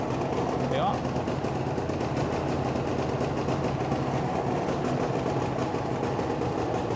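Yamaha TZM 150 single-cylinder two-stroke engine idling steadily with a fast, even beat, freshly restored and running healthy by the owner's account.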